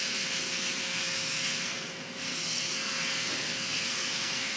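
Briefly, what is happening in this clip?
Rubber inner tube rubbing and scuffing against the inside of a motorcycle tyre as it is worked in by hand, a scratchy noise that swells and eases in irregular strokes. A steady faint hum runs underneath.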